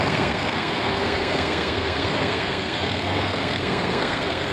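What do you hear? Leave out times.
Racing kart engines, several four-stroke karts running hard together as they pass through the corners.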